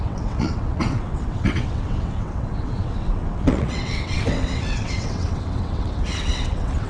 leipzig alt-lindenau, gartenanlage die quecke, morgens um 8
gartenanlage die quecke frühs um 8. man hört vögel, handwerker in der ferne, zum schluss einen zug hinter der gartenanlage in richtung bahnhof lindenau fahrend.